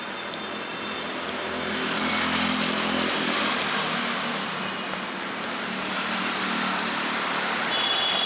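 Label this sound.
road traffic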